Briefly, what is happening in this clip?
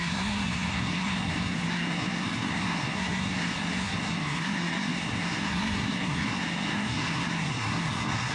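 Diesel engines of two tractors, a Massey Ferguson and a John Deere, running steadily under load as the front tractor tows the other and its loaded sugarcane trolley through rain-soaked mud.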